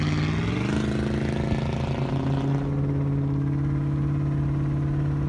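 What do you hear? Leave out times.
Muffler-deleted 5.7 L V8 of a Chevrolet Suburban with a steady, loud exhaust drone.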